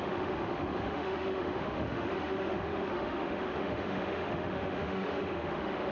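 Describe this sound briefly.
Tokyu 8500 series train running at steady speed, heard from inside the passenger car: a continuous rumble of wheels on rail with several steady motor hums, in the underground section near Shibuya.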